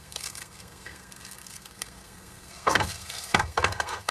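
Whiting heads, garlic and herbs sizzling in hot oil in a stainless saucepan on a portable gas burner: faint at first, then flaring into louder crackles and spatters from about three seconds in.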